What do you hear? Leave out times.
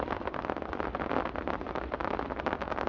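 Starmine fireworks crackling: a dense, continuous rush of many small rapid pops from clusters of glittering stars bursting together. It starts suddenly and keeps going.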